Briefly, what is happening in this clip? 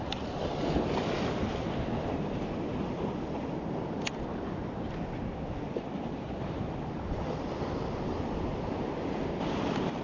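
Ocean surf washing in and breaking against the rocks of a jetty, a steady rushing wash, with wind buffeting the microphone.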